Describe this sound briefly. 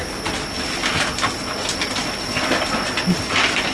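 Newspaper crackling and rustling under the paws of cocker spaniel puppies scrambling about on a paper-covered floor, in short irregular crackles.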